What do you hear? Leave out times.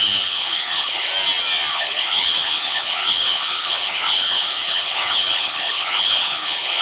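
Handheld angle grinder with an abrasive disc grinding the edge of a steel cleaver blade: a continuous loud grinding hiss, with the motor's whine wavering in pitch as the disc works along the edge.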